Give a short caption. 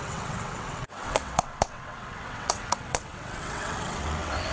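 Large knife chopping into the husk of a young green coconut.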